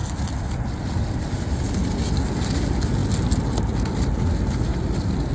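Beaver chewing leaves and tugging at leafy branches close by: many short crackling, crunching clicks and leaf rustle, over a steady low rumble.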